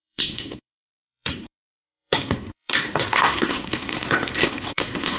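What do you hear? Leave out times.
Clear plastic shrink wrap on a trading-card box being cut and torn off: a few short scratchy bursts.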